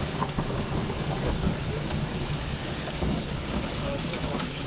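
Hail and heavy rain pelting a lawn and concrete steps: a dense, steady hiss with scattered sharp ticks of hailstones striking, over a steady low rumble.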